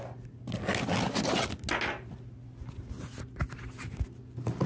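Handling noise: a cardboard parcel and fleece clothing rubbing and scraping against the phone, with a few loud swishes about one to two seconds in, then light knocks and clicks.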